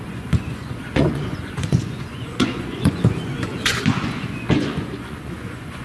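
Footballs being kicked and passed on artificial turf: a run of about eight sharp, irregularly spaced thuds that stops about four and a half seconds in.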